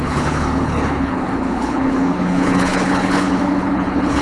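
Inside a 2017 Nova Bus LFS diesel city bus under way: engine and drivetrain running steadily with road noise, the low engine note changing about a second in.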